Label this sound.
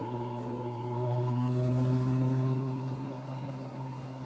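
car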